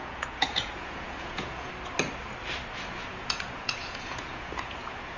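Metal spoons clinking and scraping against a plate and a glass bowl while eating fruit salad, in scattered, irregular clicks.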